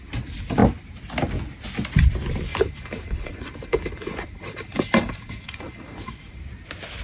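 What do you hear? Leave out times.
Stiff paper shopping bag and cardboard packaging being handled.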